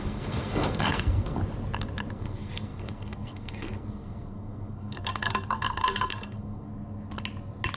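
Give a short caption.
Small sharp clicks and rustles from a small hard object being handled, in scattered clusters over a steady low hum.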